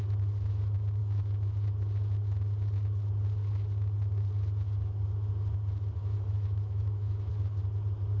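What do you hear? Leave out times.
Cabin noise of a DHC-8 Q400 turboprop on final approach with its landing gear down. The PW150A engine's six-bladed propeller makes a loud, steady low drone.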